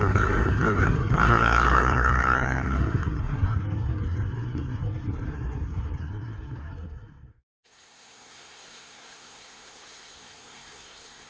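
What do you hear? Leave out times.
Yamaha WR450F dirt bike's single-cylinder four-stroke engine running on the road, its revs repeatedly rising and falling as the rider works the throttle.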